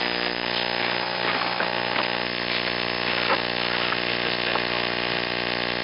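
Steady electrical hum with a stack of even overtones under a hiss, and a few faint clicks, as from a noisy analogue video-link or monitor audio channel.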